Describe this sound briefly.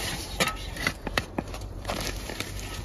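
Shovel digging potatoes out of loose soil, with the dry stems and roots of the potato plants rustling and snapping.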